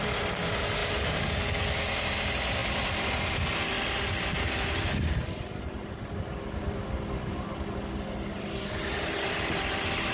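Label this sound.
car engine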